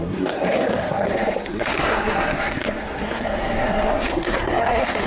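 Skateboard dropping into and carving a concrete bowl: wheels rumbling steadily on the concrete, with several sharp clacks from the board, the first about half a second in.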